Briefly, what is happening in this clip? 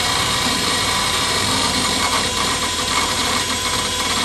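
Old Pentium III desktop PC running steadily as Windows ME loads, its cooling fans and hard drive whirring with a high-pitched whine over a low hum.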